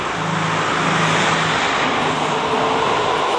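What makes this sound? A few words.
train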